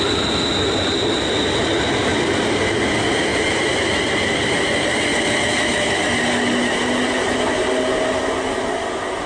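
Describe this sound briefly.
Siemens Desiro Class 350 electric multiple unit accelerating out of the station past the listener.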